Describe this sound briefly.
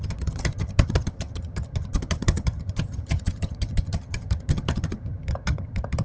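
Chuwi MiniBook X laptop keyboard being typed on quickly, a dense run of key clicks.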